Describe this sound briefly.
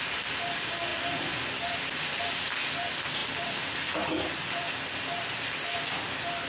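Coconut, tomato and coriander leaves sizzling in a steel kadai on a gas flame: a steady frying hiss with scattered crackling pops.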